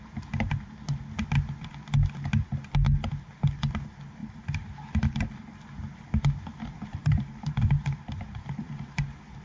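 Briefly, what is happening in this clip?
Raindrops striking the plastic dome housing of a GoPro Hero7.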